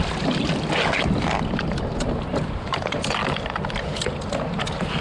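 A fish stringer being handled on a plastic kayak deck as a large lingcod is clipped on. There is a brief scuffling burst about half a second in, then a run of short light clicks and clinks from the stringer's clips.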